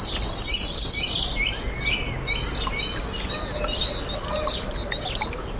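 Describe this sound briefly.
Small songbirds chirping and trilling, several at once, in quick overlapping phrases.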